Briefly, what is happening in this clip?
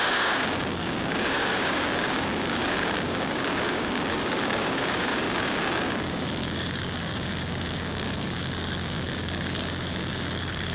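Small propeller airplane's engine droning steadily in the cabin.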